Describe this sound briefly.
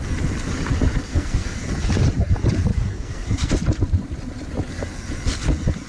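Wind buffeting the microphone of a mountain bike's point-of-view camera at speed, over the rumble of tyres on a rough dirt track. Occasional sharp clatters come from the bike jolting over bumps.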